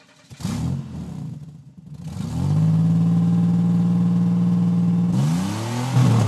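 Engine revving sound of a ride-on toy tractor stuck in mud with its rear wheel spinning: the pitch climbs twice, holds steady and high for about three seconds, then climbs again near the end.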